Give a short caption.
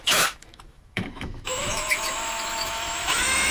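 Cordless drill boring holes for the fridge's mounting screws. A few knocks and clicks come first.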